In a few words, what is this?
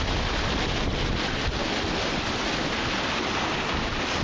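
wind and water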